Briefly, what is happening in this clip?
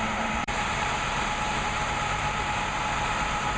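Tour coach idling close by: a steady low engine rumble with a constant hum.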